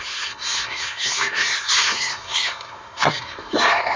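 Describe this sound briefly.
Carbon match-fishing pole being shipped back hand over hand while playing a small carp.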